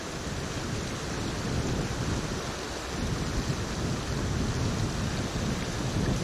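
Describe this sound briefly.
Steady rush of a flowing river.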